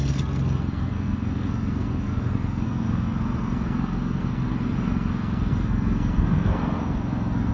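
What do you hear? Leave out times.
A steady, low engine-like hum.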